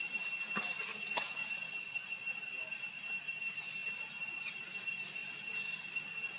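Steady high-pitched drone of insects holding two pitches, with two short sharp sounds about half a second in.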